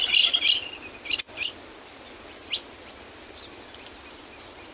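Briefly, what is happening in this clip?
Small songbirds calling in a scatter of short, sharp chirps.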